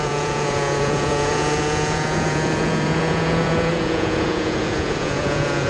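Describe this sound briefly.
A racing kid kart's engine heard from on board at full race pace, climbing in pitch along the straights and dropping back for the corners several times.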